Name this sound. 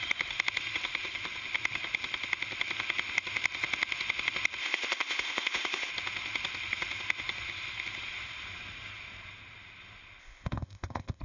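wind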